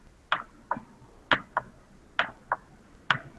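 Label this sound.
computer mouse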